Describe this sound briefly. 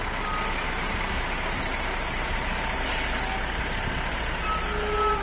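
Fire trucks' diesel engines running as the apparatus rolls slowly past in a line.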